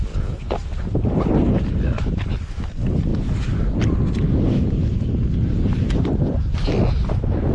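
Wind buffeting the microphone, a steady low rumble, with footsteps and scuffing through heather and a few short knocks.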